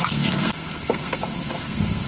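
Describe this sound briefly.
A boat motor running steadily on the water, with small splashes and clicks scattered over it.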